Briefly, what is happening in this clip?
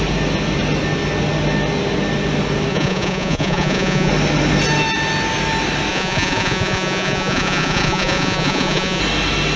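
CNC door-edge processing machine running: a steady mix of motor hum, cutter and trimming-head noise and air hiss.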